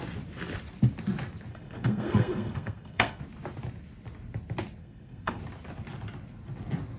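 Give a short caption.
Zipper of a Qantas Centenary hard-shell suitcase being pulled open in several rasping runs around the case, mixed with clicks and knocks from the zip pulls, the combination-lock latch and the shell being handled.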